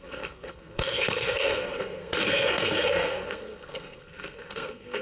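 Four shotgun shots in two quick pairs: two about a second in, a third of a second apart, then two more about a second later, each pair trailing off in an echo.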